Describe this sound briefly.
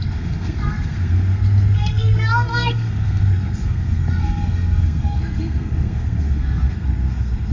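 Outdoor city park ambience: a steady low rumble of traffic.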